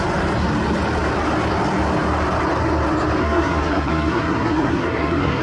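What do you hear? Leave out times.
A pack of old street sedans racing together, their many engines blending into one loud, steady drone.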